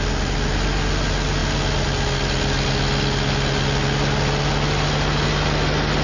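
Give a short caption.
Trackless MT6 tractor's engine running steadily under load while its front snowblower throws snow, with a rushing noise from the blower. It grows louder as the machine drives up close and passes.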